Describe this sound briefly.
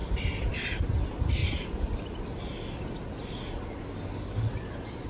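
Bird calls.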